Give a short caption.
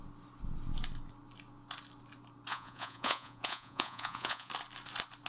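Protective plastic film being peeled off the faces of a new QiYi MS 5x5 speed cube and crinkling, a run of irregular crackles and tearing, with a few dull knocks from handling the cube.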